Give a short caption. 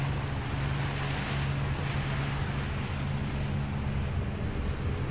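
Boat engine running steadily under way, a constant low drone, with water rushing past the hull and wind buffeting the microphone.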